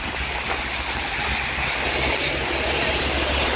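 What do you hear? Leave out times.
Distant roar of an Airbus A380's four jet engines as the airliner climbs away after takeoff.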